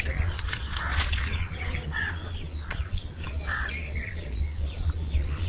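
Outdoor field ambience: a steady low wind rumble on the microphone with scattered faint bird chirps.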